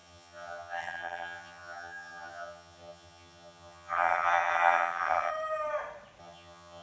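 A rooster crowing twice: a first crow about half a second in, then a louder, drawn-out crow of about two seconds that drops in pitch at its end.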